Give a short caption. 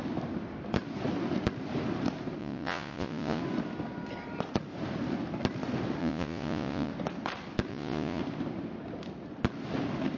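Many fireworks and firecrackers going off at once.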